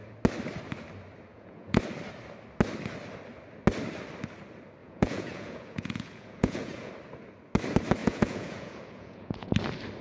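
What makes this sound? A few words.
fireworks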